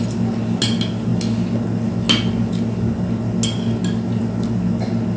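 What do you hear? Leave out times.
Plates and cutlery clinking and knocking now and then at a table as people eat.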